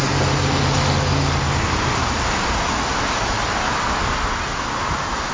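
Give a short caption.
Road traffic: a motor vehicle going by.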